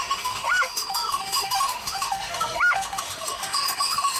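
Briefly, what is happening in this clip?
Sheep bleating: many overlapping bleats from a flock as a steady din, with louder single bleats standing out at irregular moments.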